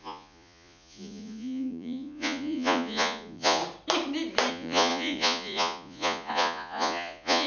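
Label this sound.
clapping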